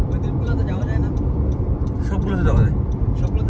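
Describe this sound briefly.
Road and engine noise inside a moving car's cabin: a steady low rumble from tyres and engine while driving on an expressway.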